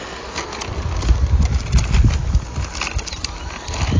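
Hoverboard-wheel RC chassis rolling off concrete onto grass and dirt, its tyres making scattered clicks and crackles over the rough ground. Under it, an uneven low rumble of wind on the microphone swells and fades.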